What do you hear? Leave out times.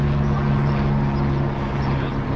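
Steady engine drone with a low hum that holds its pitch.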